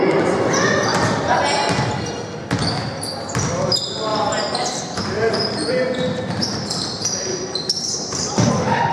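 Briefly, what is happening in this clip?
Live basketball play in an indoor gym: a basketball bouncing on the hardwood court amid the shouts and calls of players and coaches.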